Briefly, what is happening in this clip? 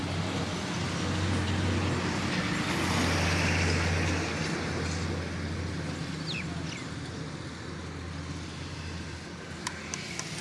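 A motor vehicle's engine hums steadily.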